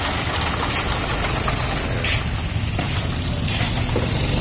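A small engine running steadily, with three short scraping noises about a second, two seconds and three and a half seconds in.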